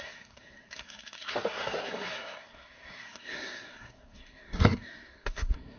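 Dog splashing and sloshing through the shallow water of a muddy pond, in several uneven surges, with a heavy thump near the end.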